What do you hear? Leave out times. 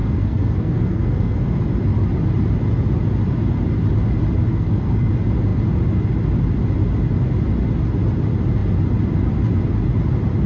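Inside the cabin of a Boeing 737-800: the steady rumble of its CFM56-7B engines and the airflow during the landing.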